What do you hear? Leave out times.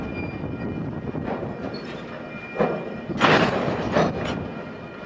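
Freight train of highway trailers on flatcars rolling past at a grade crossing: a steady rumble of wheels on rail with a faint high steady whine. About five sharp metallic clanks are scattered through.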